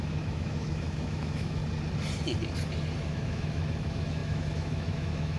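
Steady low mechanical hum, like a motor running. The sound cuts out for a moment just after the start, and a faint short squeak comes about two and a half seconds in.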